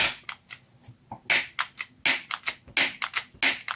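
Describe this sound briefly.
Trigger bar clamp being pumped by hand.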